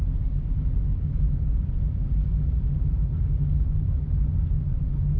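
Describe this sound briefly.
A car driving, with a steady low rumble of engine and tyres on the road.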